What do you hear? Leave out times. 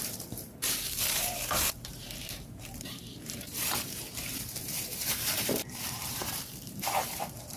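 Handling noises.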